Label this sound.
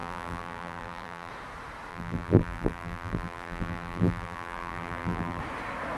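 outdoor ambience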